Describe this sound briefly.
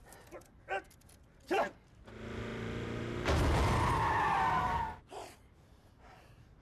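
A car engine rising in pitch and level.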